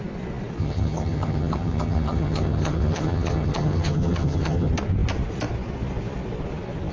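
An even run of about fifteen sharp clicks, roughly three a second, lasting a few seconds, with low thumps midway.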